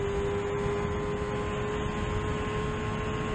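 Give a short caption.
1996 Suzuki GSX-R 750 SRAD inline-four engine, heard over wind noise.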